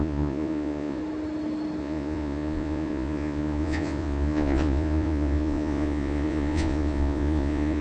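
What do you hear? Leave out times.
Heavy equipment's engine running at a steady speed, with a few knocks and clanks.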